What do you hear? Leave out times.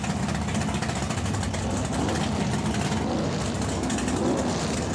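Drag race car engine idling steadily, a constant rough drone, with background chatter.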